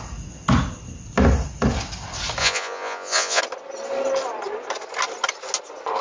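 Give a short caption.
Scattered clicks, taps and light rattles of plastic parts and wires being handled as a rocker switch and a control knob are fitted into a PVC panel.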